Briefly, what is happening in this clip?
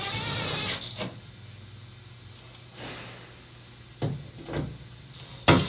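Cordless drill-driver running in three short bursts as it drives set screws through a bracer into a van's sheet-metal wall.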